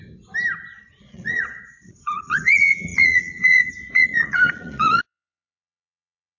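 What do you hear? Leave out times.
Cockatiel calling and whistling: a few short down-slurred chirps.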